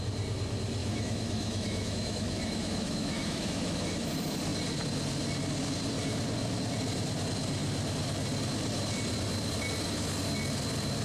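Freight train rolling past close by, a steady rumble of autorack cars on the rails, while a Union Pacific diesel locomotive approaches on the next track with its engine running. A thin, steady high whine runs throughout.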